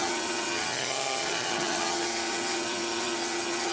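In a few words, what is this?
snowmobile engine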